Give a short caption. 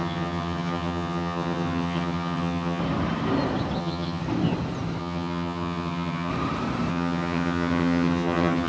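Steady rumble and hum of distant road traffic, with a few faint high chirps over it.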